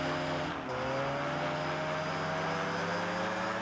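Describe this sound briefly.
Ultralight aircraft engines running with a buzzing propeller. First a gyrocopter's engine, its pitch dipping and rising again. After an abrupt cut, a high-wing ultralight's engine holds a steady pitch.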